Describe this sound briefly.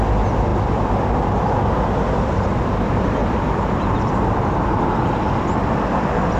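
Steady rumble of road traffic passing on a nearby road.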